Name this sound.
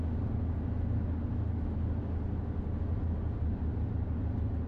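road noise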